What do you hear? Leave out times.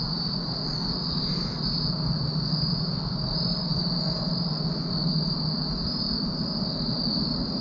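A steady, high-pitched insect trill runs unbroken over a low background hiss, with a few faint brief rustles now and then.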